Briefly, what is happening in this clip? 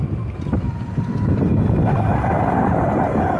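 Wind buffeting the microphone.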